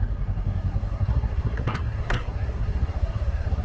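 Honda CB500X's 471 cc parallel-twin engine running at low revs with an even low pulsing. About two seconds in come two sharp clacks about half a second apart: the front and then the rear tyre rolling over the metal joint onto a wooden bridge.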